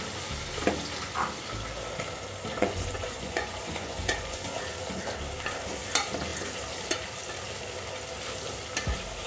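Sliced onions sizzling in hot oil and ghee in an aluminium pressure cooker, stirred with a wooden spatula that knocks and scrapes against the pot at irregular moments.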